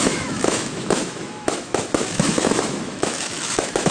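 Fireworks display: aerial shells bursting in rapid, irregular bangs, several a second, over a continuous din of explosions.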